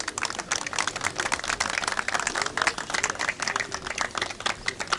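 Applause from a small crowd: many separate hand claps that die away near the end.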